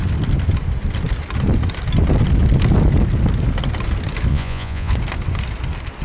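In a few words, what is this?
wind and rain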